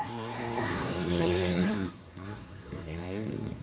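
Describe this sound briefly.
Motocross dirt bikes riding the track, their engines revving up and down through the gears.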